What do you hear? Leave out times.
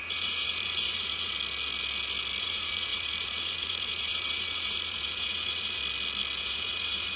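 NEC D3711 170 MB 3.5-inch IDE hard drive under a Speedsys benchmark, its 4,090 rpm spindle giving a steady whine throughout.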